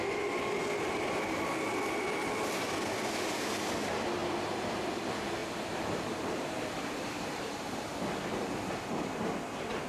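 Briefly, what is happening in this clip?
Tokyu 8500 series electric train pulling away: the whine of its field-chopper-controlled traction motors rises steadily in pitch as it accelerates.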